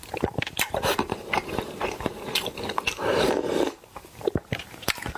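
Close-miked mukbang eating: wet chewing and lip smacks through a mouthful of Korean bibimbap, with a longer slurping noise as a spoonful goes into the mouth at the start and again about three and a half seconds in.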